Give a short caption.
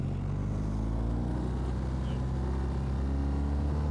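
BMW R 1250 GS boxer-twin engine under way through mountain bends.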